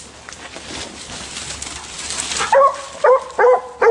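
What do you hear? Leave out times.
Young Redbone coonhounds barking treed.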